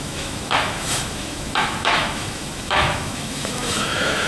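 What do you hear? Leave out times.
Canvas watch straps with metal buckles knocking and clacking as they are handled and set down on a wooden tabletop: five sharp knocks, the first the loudest.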